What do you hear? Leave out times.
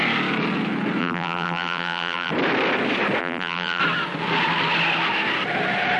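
A race car's engine running at speed.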